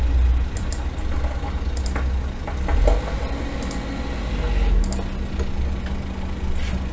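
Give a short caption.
Low, uneven background rumble with scattered clicks of a computer keyboard and mouse.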